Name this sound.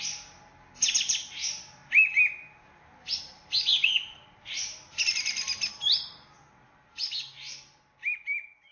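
bulbul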